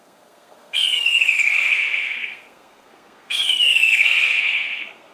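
A hawk screaming twice: two long, hoarse screams that slide slightly downward in pitch, each about a second and a half long, the second coming about two and a half seconds after the first.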